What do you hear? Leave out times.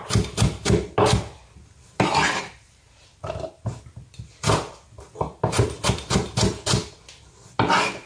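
Kitchen knife chopping carrots into small pieces on a wooden cutting board: sharp knocks of the blade on the board in quick runs with short pauses.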